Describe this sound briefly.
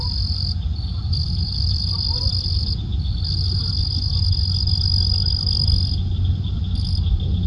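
Insects trilling.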